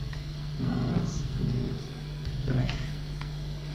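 A man's short wordless murmurs or hums, three in all, with a few light laptop-keyboard clicks as a search word is typed, over a steady low hum.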